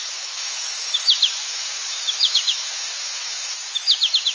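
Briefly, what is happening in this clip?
Outdoor nature ambience.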